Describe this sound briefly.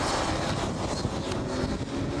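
A pack of Rotax 125cc two-stroke racing karts passing, several engines whining together and rising and falling in pitch as they brake and accelerate through the corner.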